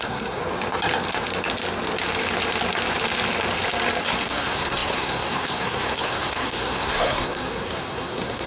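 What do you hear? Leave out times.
Crispy rice patties deep-frying in hot oil.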